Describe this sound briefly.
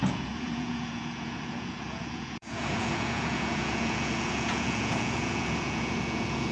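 Flatbed tow truck's diesel engine idling steadily.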